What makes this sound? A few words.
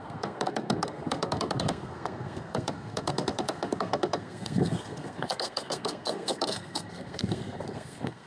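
mortar scraping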